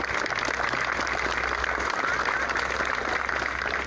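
A crowd applauding: many hands clapping at a steady level, beginning just before and fading just after.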